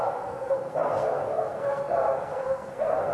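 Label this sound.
dog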